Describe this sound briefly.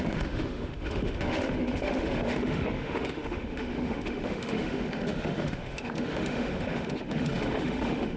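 Enduro mountain bike (Propain Tyee) ridden fast down a dry, dusty dirt trail: steady rumble of tyres over dirt, roots and stones, broken by frequent sharp clacks and rattles from the bike's chain and frame over the bumps.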